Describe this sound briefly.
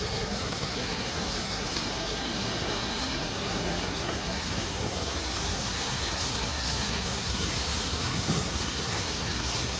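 Freight train of tank wagons rolling through the station behind a Siemens Vectron electric locomotive, with a continuous noise of wheels on rail.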